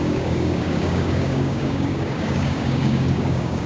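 Street traffic: a double-decker bus's diesel engine running steadily with a low drone, under a hiss of road noise.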